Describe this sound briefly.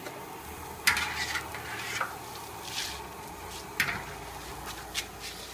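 Steady hiss of frying in a wok of hot oil, broken by about five sharp clinks of metal utensils against metal pans and bowls.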